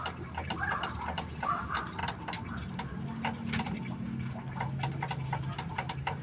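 Plastic front-panel buttons of a Sharp Primo CRT television clicking under repeated presses, over a low steady hum. The set stays in standby and does not come on: the fault is still there.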